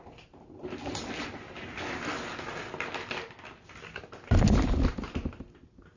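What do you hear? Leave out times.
Rustling and a soft patter while acrylic paint is poured and dripped.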